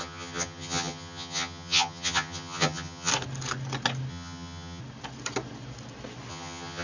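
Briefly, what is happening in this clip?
Rapid small clicks and taps of parts being handled.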